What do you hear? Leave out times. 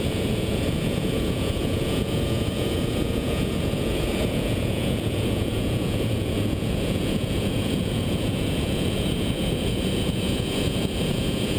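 Triumph Tiger 1050's 1050 cc inline-triple engine running at a steady cruise, under an even rush of wind noise. The engine note holds almost constant pitch, drifting only slightly.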